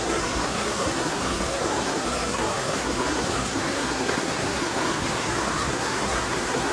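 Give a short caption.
Steady rush of falling water from a waterfall cascade, a dense even hiss.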